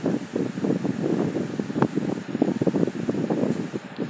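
Irregular low rumbling noise buffeting a handheld phone's microphone, with one sharp click about two seconds in.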